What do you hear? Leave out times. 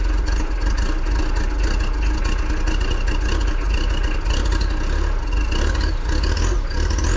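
Mitsubishi Delica L400's 4M40 diesel engine starting and running rough.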